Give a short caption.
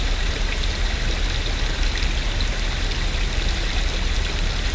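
A small stream running: a faint, steady babble of water.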